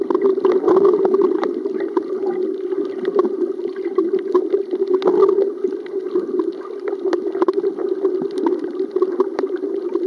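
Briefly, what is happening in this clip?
Underwater sound picked up by a camera filming a coral reef.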